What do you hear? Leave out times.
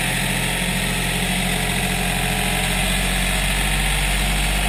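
John Deere 770 compact tractor's three-cylinder diesel engine running steadily as the tractor drives across the yard.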